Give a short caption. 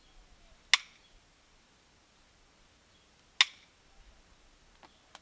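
Flintknapping by indirect percussion on a stone preform.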